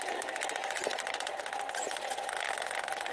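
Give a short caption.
Chickens clucking in the background over many small clicks and taps of wires and a plastic electrical plug being handled and screwed together.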